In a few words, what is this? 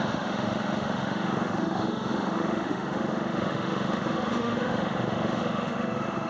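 lawn mower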